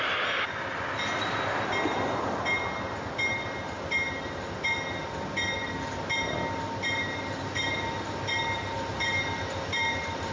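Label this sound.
locomotive bell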